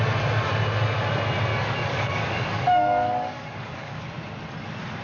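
Diesel locomotives passing close by, their engines droning under wheel and rail noise. About three seconds in comes a brief horn toot of about half a second, then the sound drops to a quieter, more distant train passing.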